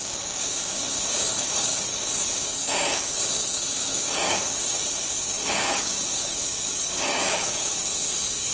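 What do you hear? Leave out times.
Gas brazing torch flame hissing steadily against a copper pipe joint during silver brazing.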